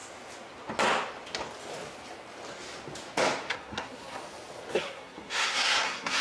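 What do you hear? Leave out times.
Irregular knocks and clicks with short rustles as a plastic aftermarket front bumper cover is handled and clipped onto a car's front end.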